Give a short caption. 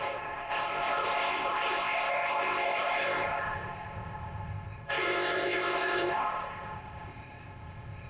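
BNSF diesel locomotive's air horn sounding a series of blasts as the train approaches.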